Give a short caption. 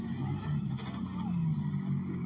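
Rally car engine running and being blipped, its pitch rising and falling.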